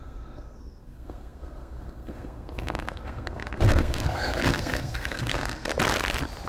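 Plastic compost bag crinkling and rustling as it is handled, starting about two and a half seconds in, with a single heavier thump about three and a half seconds in.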